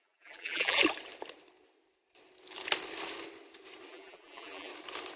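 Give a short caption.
Dry reeds and nest grass rustling and crackling in bursts.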